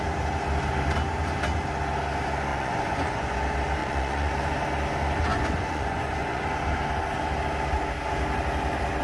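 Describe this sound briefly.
Bobcat S300 skid steer's diesel engine running steadily under load as the machine drives and turns on dirt, with a steady whine over the engine note. The engine swells a few times as the revs and load change.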